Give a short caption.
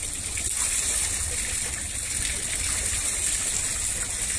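Steady close water sounds, lapping and trickling, with a low rumble underneath.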